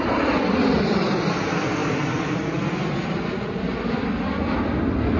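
Jet engines of a four-ship formation of military display jets flying past trailing smoke: a loud, steady rumble whose tone sweeps slowly as they pass.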